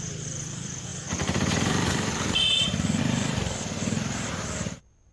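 A small engine running, growing louder with rapid pulsing about a second in, over a steady high whine. The sound cuts off abruptly about four and a half seconds in.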